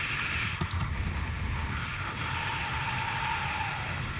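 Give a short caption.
Wind rushing over the camera's microphone during a descent under an open parachute canopy, steady throughout.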